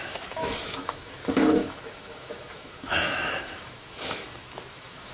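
Tractor side panel being fitted over its mounting studs and pressed into place: a few short scrapes and rustles, with a sharp clunk about one and a half seconds in.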